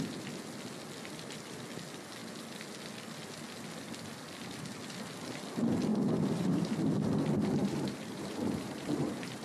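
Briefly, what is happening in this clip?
Steady rain with three rolls of thunder.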